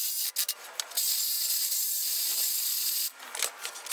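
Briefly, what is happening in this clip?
Cordless power saw cutting through a metal pipe in two long runs.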